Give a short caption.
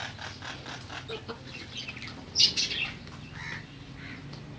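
Backyard chickens making faint chirps and calls.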